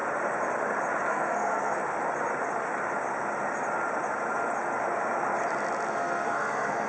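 Steady street noise: a constant rumble of vehicle engines and traffic that does not rise or fall.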